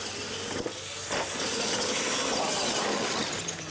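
Radio-controlled monster trucks accelerating away across dirt and gravel: a steady, noisy hiss of motors and tyres, with a sharp knock about one and a half seconds in.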